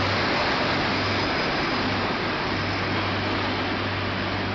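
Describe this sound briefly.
Grand Central HST departing: the Paxman Valenta diesel engines of the Class 43 power cars running under power with a steady low hum, and the coaches rumbling past on the rails.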